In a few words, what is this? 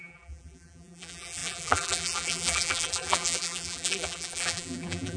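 frying fish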